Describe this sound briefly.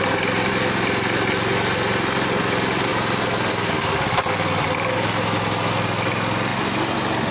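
A Lifan 6.5 hp single-cylinder four-stroke engine running steadily, running well.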